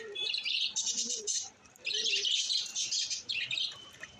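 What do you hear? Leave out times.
A flock of pet budgerigars chattering and chirping in fast warbling bursts.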